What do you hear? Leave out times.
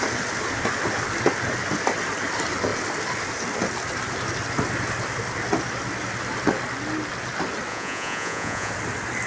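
River water rushing and splashing over rocks and through channels beside a stone footbridge: a steady, even rush. Occasional sharp ticks sound on top of it.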